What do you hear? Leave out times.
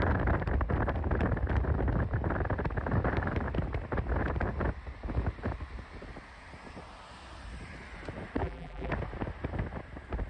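Wind buffeting the microphone of a camera at the window of a car moving at road speed, with the car's road noise underneath.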